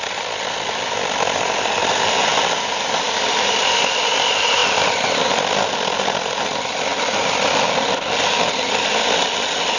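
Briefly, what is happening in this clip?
EnBrilite battery-powered mini chainsaw with a 6-inch bar cutting through a rotten log, its chain rasping steadily through the wood over the electric motor's whir. The sound starts abruptly at the trigger pull and holds an even level throughout the cut.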